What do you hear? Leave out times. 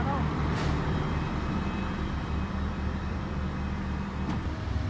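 Diesel engines of a concrete pump and mixer truck running steadily with a low throb, while concrete is fed from the mixer chute into the pump hopper.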